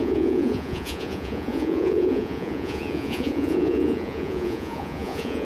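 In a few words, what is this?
pigeon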